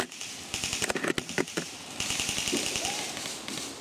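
Airsoft guns firing: a string of sharp snaps and clicks, then a longer burst of rapid automatic fire from about two seconds in until near the end.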